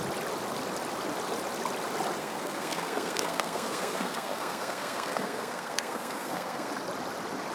Griffith Park, Dublin, Co. Dublin, Ireland - Murmuring River Tolka
Bealtaine workshops with older people exploring the soundscape and landscape of the River Tolka as it flows through Griffith Park in Drumcondra, Dublin. Recordings were made through a series of walks along the river. The group reflected on these sounds through drawing and painting workshops in Drumcondra library beside the park
13 May 2015